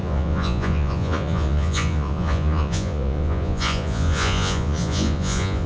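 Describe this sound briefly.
Close-miked chewing of chicken sisig, with wet mouth clicks and smacks.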